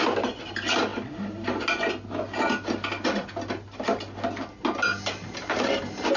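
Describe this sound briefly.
Metal tins, steel containers and plastic bowls in a dog's noise-box tray clanking and clattering irregularly as the dog noses through them.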